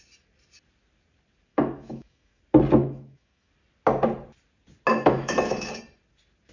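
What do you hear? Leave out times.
Ceramic vases set down one after another on a wooden desk top, making a series of short knocks and clinks, about six in all.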